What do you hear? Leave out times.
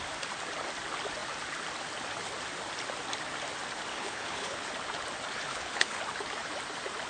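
Shallow stream trickling steadily over rocks.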